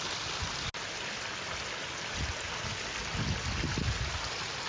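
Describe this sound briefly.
Water spilling over small rock waterfall drops of a backyard pond, a steady continuous rushing and splashing.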